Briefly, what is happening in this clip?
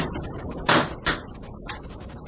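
Small wooden pickup bobbin tops clicking and knocking against a plastic pickguard and the wooden workbench as they are handled and test-fitted into the pickup slots. The taps are scattered and irregular.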